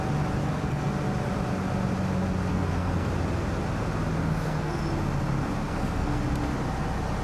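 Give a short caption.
Alexander Dennis Enviro 500 double-decker bus's diesel engine and drivetrain, heard from the lower deck while driving in town. A steady low drone with road noise, and whining tones that rise and fall as the bus speeds up and eases off.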